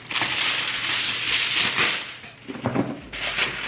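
Aluminium foil being pulled from its box and crinkling as it is handled, in two spells with a short break about two and a half seconds in.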